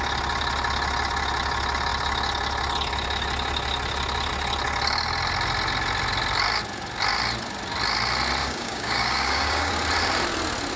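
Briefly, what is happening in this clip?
Overhauled Weichai diesel engine running on its test run.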